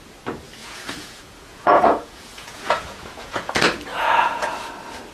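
A man gulping down a glass of fortified wine, then short throaty sounds of reaction, light knocks of glassware on a table, and a sharp knock near the end.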